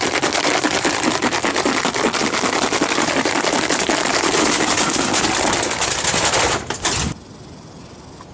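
Plastic bottle holding liquid toilet-bowl cleaner and aluminium foil shaken hard to mix them, a fast, continuous rattling and crackling that stops abruptly about six and a half seconds in.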